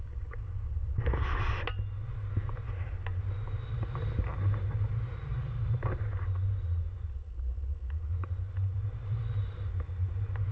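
Wind buffeting an action camera's microphone during a paraglider flight: a steady low rumble, with a louder gust about a second in.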